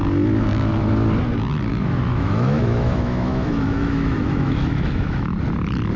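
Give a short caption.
Motocross dirt bike engine revving up and falling back over and over as the bike accelerates and shifts around the track.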